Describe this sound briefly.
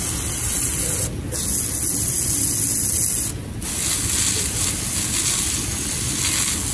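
Water hissing steadily from a hose watering wand's spray nozzle onto potted succulents and their gravel, broken by several brief pauses.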